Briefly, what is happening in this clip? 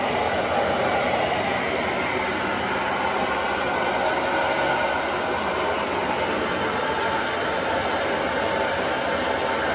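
Bissell ProHeat 2X Revolution upright carpet cleaner switched on and running steadily, standing still and not cleaning.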